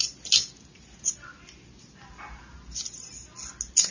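Light plastic clicks and handling noise as a nail-drill bit is taken from its clear plastic bit holder: a few sharp clicks, one about half a second in and one just after a second, soft rustling in the second half, and another click at the very end.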